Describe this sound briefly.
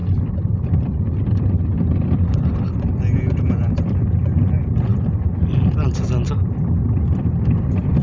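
Steady low rumble of a car's engine and tyres heard from inside the cabin as it drives slowly along a paved street.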